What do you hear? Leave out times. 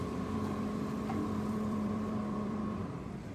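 Mobile crane's diesel engine running under load as it hoists a heavy precast concrete segment.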